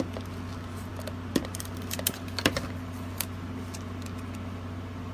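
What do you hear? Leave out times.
Light clicks and taps of cardstock and paper being handled and pressed down on a tabletop as a small sentiment panel is fixed onto a handmade card.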